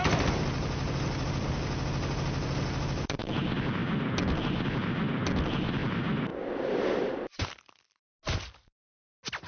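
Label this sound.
gunfire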